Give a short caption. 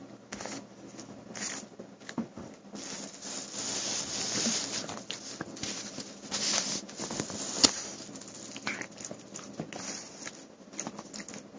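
A pug chewing and tearing at loose cotton stuffing from a soft toy: irregular small clicks of jaws and teeth with rasping, fibrous tearing noises, and a couple of louder snaps.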